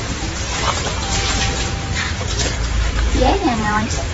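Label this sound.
rooster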